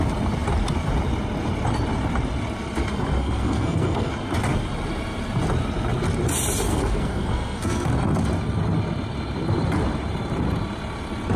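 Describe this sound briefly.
Mack MRU garbage truck with a Heil Formula 5000 rear-loader body pulls up, its engine loud as it nears.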